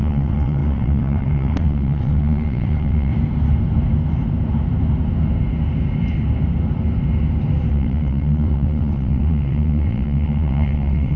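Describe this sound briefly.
Running noise of a Hokuriku Shinkansen E7/W7-series train at speed, heard inside the passenger cabin: a steady low rumble with a fainter rushing hiss above it.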